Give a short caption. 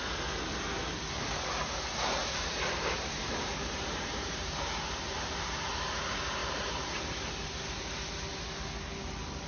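Street cleaner's high-pressure water hose spraying the pavement: a loud, steady hiss of the water jet with a low rumble underneath.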